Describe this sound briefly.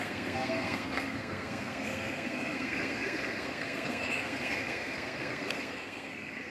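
Double-stack intermodal freight cars rolling past at speed: the steady noise of steel wheels on rail.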